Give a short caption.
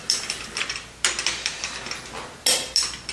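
Irregular series of sharp metallic clicks from a long click-type torque wrench being ratcheted on the engine block's bottom-end bolts during final torquing.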